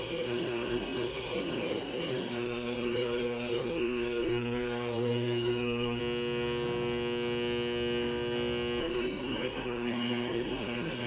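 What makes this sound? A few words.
bearing heater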